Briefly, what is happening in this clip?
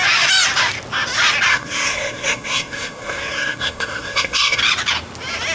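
Parrots calling.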